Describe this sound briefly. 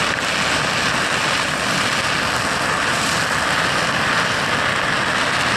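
Noodles and vegetables sizzling in a pan over a small camping gas stove: a steady, even sizzle with a few small pops.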